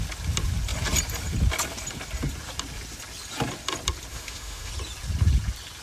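Irregular clicks, scuffs and low thumps of a Thai ridgeback puppy scrabbling on a bamboo-slat floor while it is grabbed and handled. There is a burst of low thumping about five seconds in.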